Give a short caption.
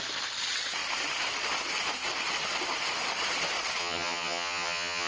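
A heavy jet of water gushing up out of a pipe pump driven by a refrigerator compressor and splashing down onto concrete.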